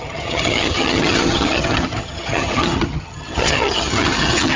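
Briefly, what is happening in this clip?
Electric motor and gear drivetrain of a Traxxas TRX-4 Chevy K10 RC crawler whining, rising and falling in pitch with the throttle, with tyres scrabbling and scraping over rocks and dirt and small clicks and knocks.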